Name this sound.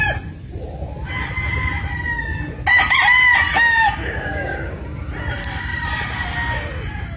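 rooster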